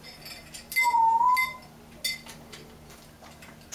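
African grey parrot giving a short whistle that dips then rises in pitch, about a second in. Around it come a few sharp metallic clinks and rings from the small bells and metal pieces of its play-stand toys.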